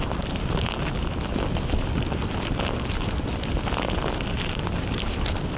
Mizarai, Lithuania, ant nest
through all my years of fieldrecording ants never stop to fascinate me. contact microphones
Alytaus apskritis, Lietuva, 9 September 2022